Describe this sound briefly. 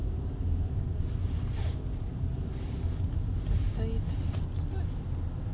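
Road noise inside a moving car's cabin: a steady low rumble of engine and tyres.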